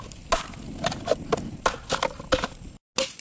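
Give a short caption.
After a faint start, a machete chopping and whittling green bamboo: rapid series of sharp blade strikes on the cane.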